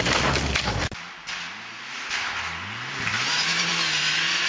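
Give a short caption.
Rally cars on a snow stage.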